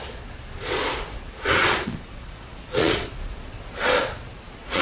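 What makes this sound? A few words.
breathing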